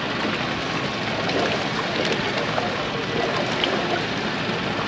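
Boat under way at sea: a steady wash of engine, water and wind noise.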